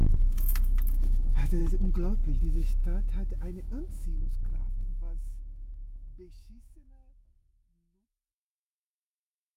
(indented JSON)
{
  "title": "Weetfeld, Hamm, Germany - Closing the round...",
  "date": "2014-11-28 17:56:00",
  "description": "Weetfelder Strasse near the border of the former development plans… currently, it's the archaeologists who are digging here...\nAn der Weetfelder Strasse, nahe der Grenze des ehemaligen Suchraumes…\n“Citizen Association Against the Destruction of the Weetfeld Environment”\n(Bürgergemeinschaft gegen die Zerstörung der Weetfelder Landschaft)",
  "latitude": "51.63",
  "longitude": "7.79",
  "altitude": "72",
  "timezone": "Europe/Berlin"
}